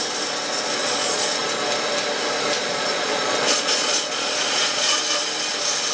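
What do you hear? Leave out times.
Bandsaw cutting through thick wooden blocks: the blade running steadily with a continuous sawing hiss over the machine's hum.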